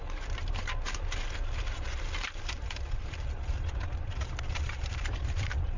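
Plastic cling film and a clear plastic tray lid crinkling and crackling as a wrapped meal tray is unwrapped by hand. Under it runs the low steady rumble of a moving train. The crinkling stops shortly before the end.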